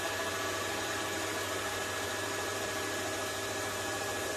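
Drill press motor running steadily, a core drill slowly cutting down into a rubber block: a constant mechanical hum with several steady tones.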